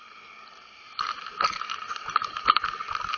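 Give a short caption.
Underwater recording of a jigged fishing rig and camera bumping and dragging over a sandy sea bottom: two long runs of rapid clicks, crunches and scrapes with a lull between them, over a steady thin whine.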